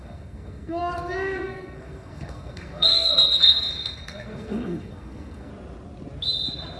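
Referee's whistle blown twice: a loud blast about halfway through and a shorter, softer one near the end, stopping the wrestling. A voice shouts shortly before the first blast.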